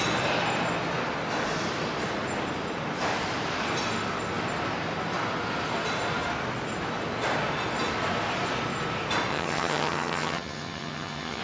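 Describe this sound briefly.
Truck assembly plant ambience: a steady din of line machinery with scattered clanks and knocks.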